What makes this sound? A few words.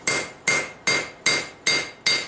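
hammer on anvil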